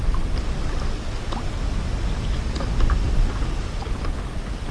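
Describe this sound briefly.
Kayak paddle working calm water: small splashes and drips from the paddle blades over a steady low rumble.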